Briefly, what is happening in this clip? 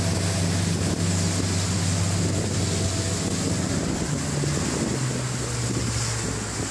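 Motorboat engine running steadily under way, with wind buffeting the microphone and water rushing past the hull.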